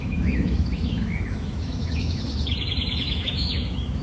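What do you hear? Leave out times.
Birds chirping and singing in repeated short phrases, with a steady low rumble underneath.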